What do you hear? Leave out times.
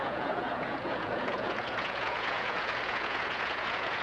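Studio audience applauding.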